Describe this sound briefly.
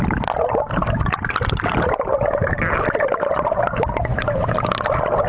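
Underwater sound picked up by a phone held below the sea surface.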